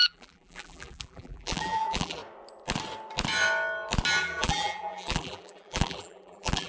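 A shot timer beeps once, then a pistol fires a string of about nine shots at steel targets, roughly one every half to three-quarters of a second, with hit plates ringing with a clang after many of the shots.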